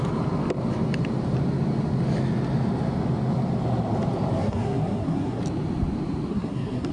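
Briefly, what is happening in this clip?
Loud, steady mechanical running noise.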